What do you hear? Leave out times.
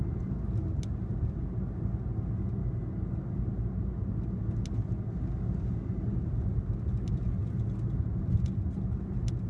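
Car interior road noise while driving: a steady low rumble of engine and tyres.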